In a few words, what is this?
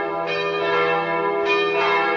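church bell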